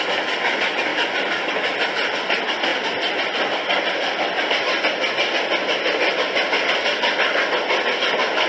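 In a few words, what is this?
train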